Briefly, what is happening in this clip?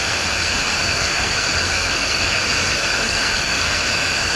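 Tumalo Creek spilling over a small waterfall and rapids: a steady, unbroken rush of water.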